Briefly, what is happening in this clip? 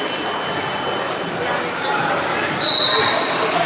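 Hubbub of spectators' voices echoing in a large sports hall, talking and calling out over the wrestling.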